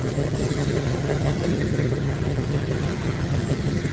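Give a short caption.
A long freight train of covered hoppers and tank cars rolling past close by: a steady, loud rumble of wheels on rail with clickety-clack over the rail joints.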